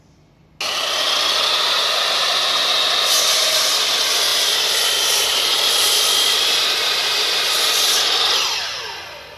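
Makita LS1216L 305 mm slide compound miter saw switched on about a second in, its motor and blade running with a loud, steady high whine while the blade cuts into a thick timber beam. Near the end the trigger is released and the whine falls away as the blade spins down.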